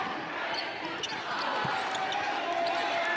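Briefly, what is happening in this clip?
Live basketball game sound.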